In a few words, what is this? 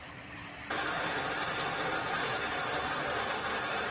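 engine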